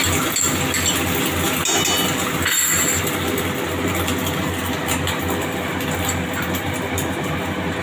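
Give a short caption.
Omelettes frying in oil in a steel wok with a steady sizzle.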